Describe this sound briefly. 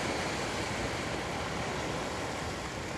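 Small ocean waves breaking and washing up a flat sandy beach.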